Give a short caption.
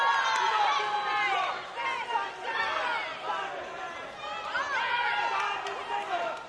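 Voices shouting in a large sports hall.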